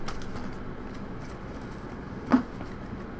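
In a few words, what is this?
card pack wrapper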